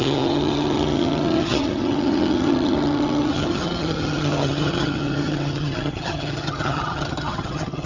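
Pit bike's single-cylinder engine accelerating hard, pitch climbing, dropping at two gear changes about 1.5 and 3.4 seconds in, then falling away as the rider backs off the throttle.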